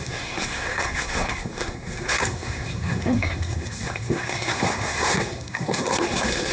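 Scattered rustles, crinkles and light clicks of packaging being handled: a small paperboard box is opened at its flap and a plastic-wrapped item is drawn out.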